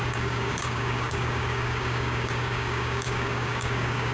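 Computer mouse clicking faintly and irregularly, about eight clicks, over a low steady hum.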